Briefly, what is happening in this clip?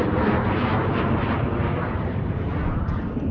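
Jet aircraft passing overhead, its engine roar fading and growing duller as it flies away.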